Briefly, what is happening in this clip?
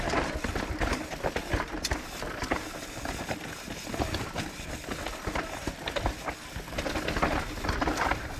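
Mountain bike descending a rocky gravel trail: tyres crunching over loose stones and the bike rattling with a dense run of clicks and knocks. Under it runs a steady low rumble of wind on the camera's microphone.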